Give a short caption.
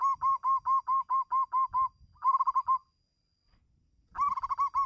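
Zebra dove singing: about five bouts of rapid, staccato cooing notes.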